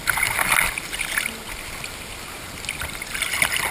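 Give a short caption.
Sea water sloshing and lapping around a diver and a dive boat's stern at the surface, with a few louder splashes or slaps, three of them standing out through the stretch.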